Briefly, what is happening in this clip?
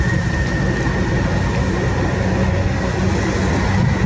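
A heavy vehicle's engine running steadily.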